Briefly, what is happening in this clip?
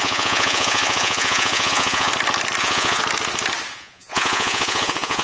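Electric airsoft AUG rifle firing full-auto, a rapid rattle of shots over the whine of its gearbox motor, with its battery running low.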